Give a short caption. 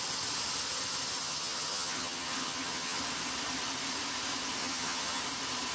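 Large vertical band sawmill running, its blade sawing lengthwise through a big log.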